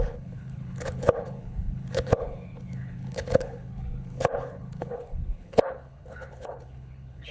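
A large kitchen knife chopping green chillies on a wooden cutting board: sharp knocks about once a second, over a steady low hum. Near the end the knife slices through a red onion.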